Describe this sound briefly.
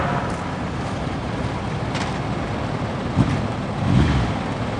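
Outdoor ambience: wind on the microphone over a steady hum of distant road traffic.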